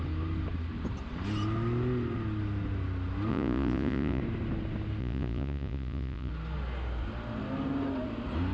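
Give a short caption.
Can-Am Maverick X3 XRC Turbo's turbocharged three-cylinder engine running hard over sand, its pitch rising and falling again and again as the throttle is opened and eased. Wind and driving noise lie beneath it throughout.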